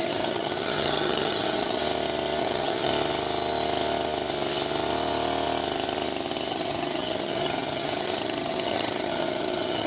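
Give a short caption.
Backpack two-stroke brush cutter running at high speed, its round metal blade cutting through weeds and grass.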